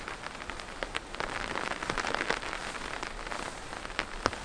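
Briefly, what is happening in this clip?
Light rain dripping in a forest, a scatter of sharp drip ticks over the soft crunch of footsteps on the trail.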